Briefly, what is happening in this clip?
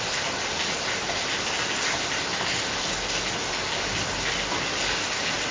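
Steady rain: a continuous hiss dotted with many small ticks of drops landing on surfaces.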